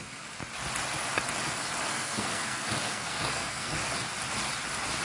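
Onion and chicken mixture frying in a pan, a steady sizzling hiss as it is stirred with a spatula, with a few light clicks about half a second in.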